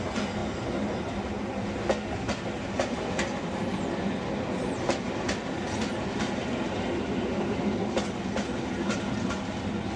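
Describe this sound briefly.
A train of railway passenger carriages rolling past close by, with a steady rumble of wheels on rail. Irregular metallic clacks come as the wheels cross rail joints and pointwork.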